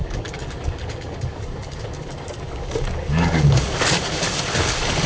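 Boat engine idling steadily, then from about halfway through a hooked yellowfin tuna splashing and thrashing at the surface as it is gaffed beside the hull.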